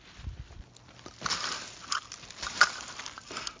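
Dry crunching and rustling of bark, twigs and ground litter being walked over and picked through, in irregular bursts from about a second in.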